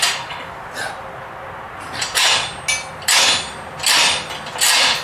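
Red steel Harbor Freight manual tyre changer being handled at the wheel: about six short metallic scrapes and clatters in a few seconds.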